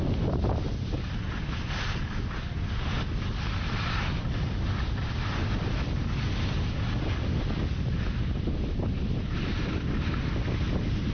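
Wind buffeting the microphone as a heavy, continuous low rumble, with a rushing hiss that swells and fades every few seconds.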